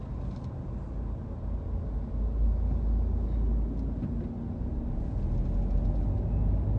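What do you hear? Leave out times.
Road and engine noise inside a moving car's cabin.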